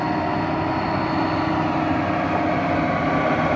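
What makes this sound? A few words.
motor grader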